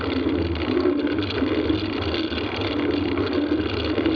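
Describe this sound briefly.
Steady rolling noise of a bicycle ridden along a path, mixed with traffic noise from the M6 motorway.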